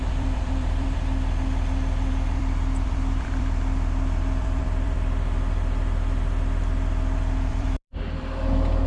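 Large wheel loader's diesel engine running at a steady idle, a deep, even hum. The sound cuts out for a split second about eight seconds in.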